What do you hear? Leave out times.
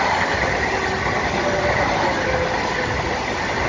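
Alstom AGV 575 high-speed electric train passing through a station at speed without stopping.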